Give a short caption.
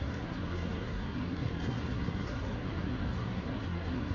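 Steady low machine drone, with constant low hum tones beneath an even rushing noise, unchanging throughout.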